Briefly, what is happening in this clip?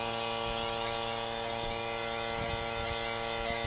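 Budget two-stage electric HVAC vacuum pump running steadily while pulling a vacuum on a refrigerant tank: an even hum with many steady overtones, with a few faint clicks. It doesn't sound like a typical vacuum pump.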